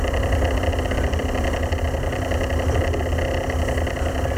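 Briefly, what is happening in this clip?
A steady, loud mechanical drone: a low rumble with a constant hum running through it, like a running motor or idling engine.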